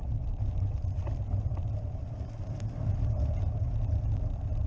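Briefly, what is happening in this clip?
Constant loud rumble and rattle of a road bike juddering over cobblestones (pavé), picked up by an action camera on the rider that shakes with every stone.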